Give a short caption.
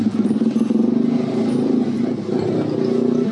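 Vehicle engines running steadily in street traffic.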